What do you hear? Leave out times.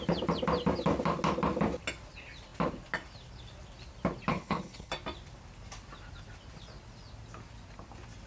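Cleaver chopping meat and garlic on a wooden chopping block.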